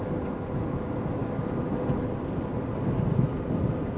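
Hino semi-trailer truck's diesel engine and tyre noise heard from inside the cab, a steady drone while cruising on the expressway.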